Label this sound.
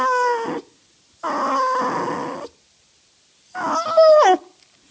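dog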